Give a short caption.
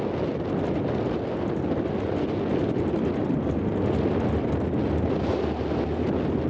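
Drag car's engine idling steadily while staged at the starting line, with wind on the microphone.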